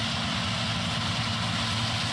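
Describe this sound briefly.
John Deere 6620 combine harvesting corn: its diesel engine runs with a steady hum under a hiss, both growing gradually louder as the machine comes closer.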